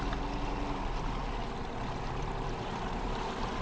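Small boat's outboard motor running steadily as the boat travels up the creek, with rushing noise from the run.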